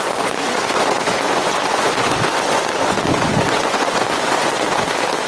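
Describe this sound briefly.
Steady rain falling on forest leaves, an even hiss that holds throughout.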